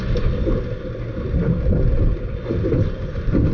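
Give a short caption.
Gusty wind buffeting the microphone as a low, uneven rumble, with choppy water slapping against the hull of a small boat in short irregular knocks.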